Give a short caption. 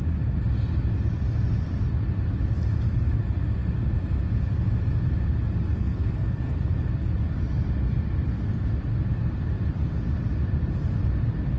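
Steady low rumble of engines and rushing air inside a jet airliner's cabin on final approach to landing.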